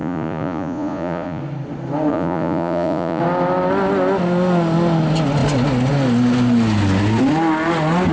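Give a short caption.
Rally-prepared Maruti Gypsy's engine revving hard as it is driven flat out on a loose dirt stage. The pitch climbs and drops through several gear changes, with tyres scrabbling on gravel.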